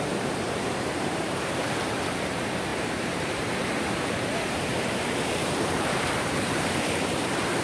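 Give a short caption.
Ocean surf breaking and washing through the shallows.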